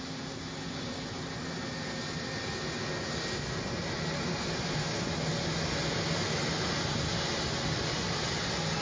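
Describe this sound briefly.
Boeing 787 Dreamliner's twin jet engines spooling up to takeoff thrust.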